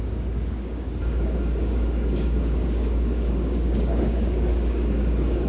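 Running noise inside an MBTA Blue Line subway car as the train pulls out and gets under way: a steady, loud low rumble of wheels and motors, which grows louder about a second in as the train picks up speed.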